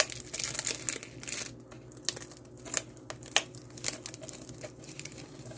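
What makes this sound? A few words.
plastic wrap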